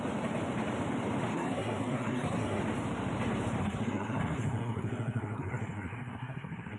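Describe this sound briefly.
Argo Parahyangan diesel-hauled passenger train passing close by.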